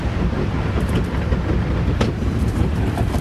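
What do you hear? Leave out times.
Metre-gauge train running along the track, heard from the rear cab: a steady rumble of wheels on rail with scattered clicks from rail joints.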